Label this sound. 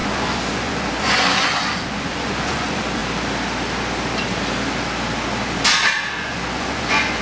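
cymbal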